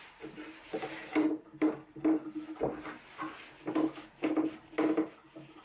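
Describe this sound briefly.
Homemade wooden bar clamps being tightened across glued boards.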